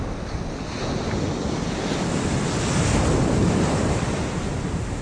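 Ocean surf washing in over the shallows, with wind buffeting the microphone. The wash swells about halfway through, then eases.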